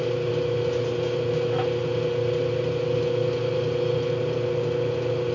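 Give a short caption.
Brastemp Baby BLK20 top-loading washing machine in its spin cycle, spinning out a rug: the motor and basket run with a steady whining hum.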